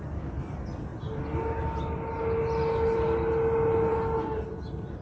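A distant horn sounding one long, steady note for about three seconds. It swells and then fades, over a low outdoor rumble.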